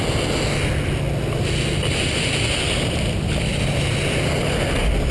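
Wind buffeting the microphone: a steady low rumble with a hiss over it, and a couple of short knocks near the end.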